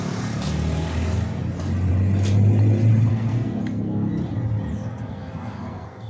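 A motor vehicle passing by: a low engine rumble that builds to a peak about two and a half seconds in and then fades away.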